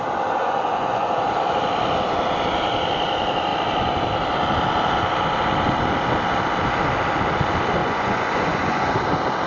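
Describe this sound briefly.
Radio-controlled model heavy truck running, with a steady engine-like drone whose pitch rises and falls.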